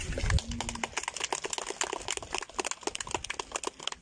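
Scattered hand clapping from a small outdoor audience: irregular, separate claps, several a second, from a few people.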